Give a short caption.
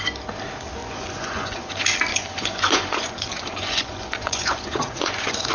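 Eating sounds at a table: crispy fried chicken wings being bitten and chewed, with chopsticks clicking against plates and bowls in scattered short knocks.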